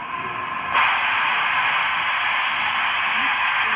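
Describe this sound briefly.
Sound-fitted model of an Austerity saddle-tank steam locomotive giving one short whistle blast.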